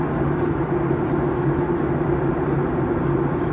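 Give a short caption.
Steady cabin noise of a jet airliner in flight: engine drone and rushing air, with an even low hum beneath it.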